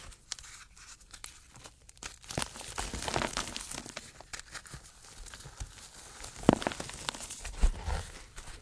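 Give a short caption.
Hands crushing and squeezing a gym chalk cake topped with cornstarch crunchies: irregular crunching and crumbling as the chalk breaks into soft powder.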